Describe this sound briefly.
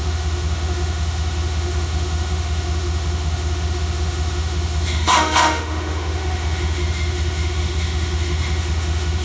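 Amtrak P32AC-DM diesel locomotive's engine running steadily with a deep drone.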